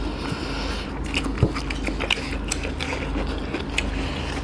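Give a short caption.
Close-miked eating sounds: chewing and crunching raw cucumber, with scattered sharp clicks from hands and dishes on steel plates.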